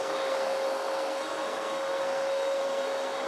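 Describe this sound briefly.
Hoover PowerDash Advanced Pet upright carpet cleaner running, its suction motor giving a steady whine over a rushing hiss as it makes wet passes over a rug.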